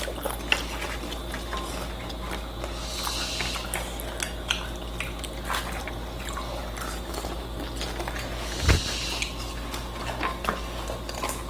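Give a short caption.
Wooden chopsticks clicking against plates and glass bowls of pani, with occasional slurps, liquid drips and crunches of pani puri being eaten.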